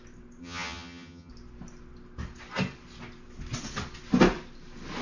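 A box being opened and clothes rummaged through by hand: rustling and scraping with scattered knocks, and one sharper thump about four and a half seconds in.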